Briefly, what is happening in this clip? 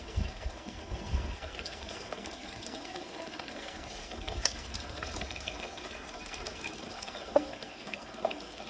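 Water splashing and trickling as hands wash a wet pug's face, with a few small sharp splashes or knocks.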